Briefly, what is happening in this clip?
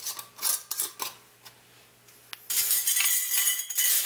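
Metal canning lids being set onto glass mason jars and handled, clinking: scattered light clicks.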